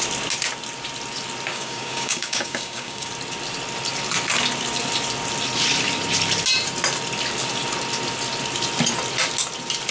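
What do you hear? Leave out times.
Water running from a hose-type kitchen tap over live swimming crabs as their shells are rinsed and scrubbed, with scattered clicks and knocks of shell against the wooden board.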